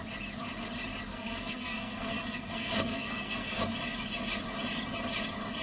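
Steady low hum from the nest box, with a couple of soft scrapes on gravel about two and a half and three and a half seconds in as an adult falcon gets up off its chick and shifts its feet.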